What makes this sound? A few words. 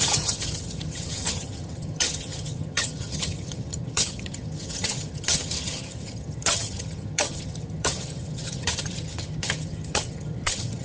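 machete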